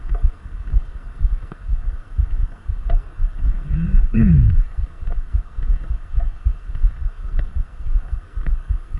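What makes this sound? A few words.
footsteps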